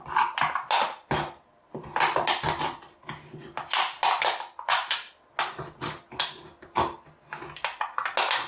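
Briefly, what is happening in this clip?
Cheap retractable-blade knife slicing through the thin aluminium wall of a drinks can: a long run of short scraping clicks in quick clusters.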